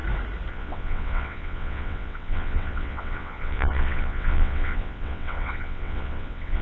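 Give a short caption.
Perception Essence 17 sea kayak gliding under sail, water rippling along its hull over a low rumble.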